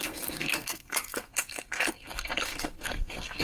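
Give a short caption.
Close-miked eating sounds: a person chewing and slurping saucy ramen noodles and tteokbokki, with many short, sharp, wet clicks of mouth and food.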